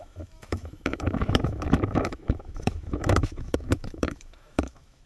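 Irregular crunching and scraping footsteps on a hillside hiking trail, busiest in the middle, over a low rumble.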